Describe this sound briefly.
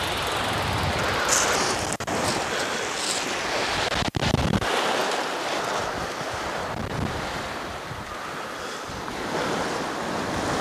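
Waves washing onto a shingle beach, the surf swelling and easing, with wind noise on the microphone.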